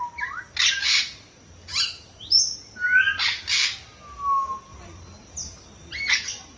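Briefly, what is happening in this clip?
Parrots whistling.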